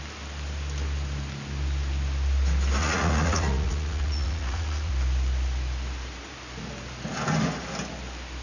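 A sheet of iron being lifted and shifted at a fire pit: two short scraping rattles, the louder about three seconds in and a second about seven seconds in, over a steady low hum.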